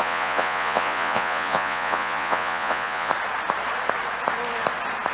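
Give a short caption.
Congregation applauding.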